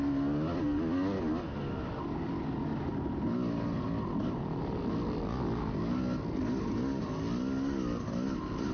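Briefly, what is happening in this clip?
Off-road dirt bike engine heard close up from the bike while racing a woods trail, its revs rising and falling constantly with the throttle.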